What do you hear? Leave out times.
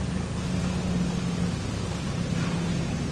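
Train running along the track, heard from aboard: a steady low mechanical hum.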